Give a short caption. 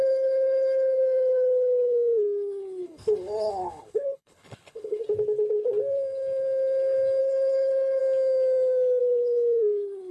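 Caged puter (Barbary dove) giving its long-drawn coo.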